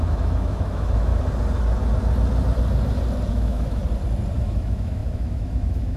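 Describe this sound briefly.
WWII German half-track driving through deep mud, its engine a steady low drone.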